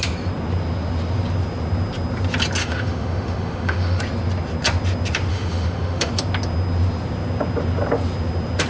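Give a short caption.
Irregular clicks and rattles of plastic hold-down clamps and their screws being loosened and slid along aluminium T-tracks on a CNC wasteboard, over a steady low hum.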